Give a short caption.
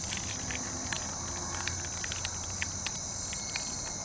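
Steady night chorus of crickets, with a constant high trill and scattered faint clicks.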